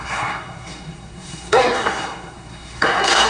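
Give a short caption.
MDF boards being handled on a table saw: a few separate knocks and clatters as pieces are set down and moved against each other.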